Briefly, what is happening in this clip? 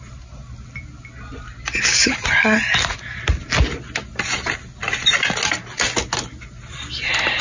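Sublimation transfer paper and tape being peeled off a hot ceramic mug by gloved hands.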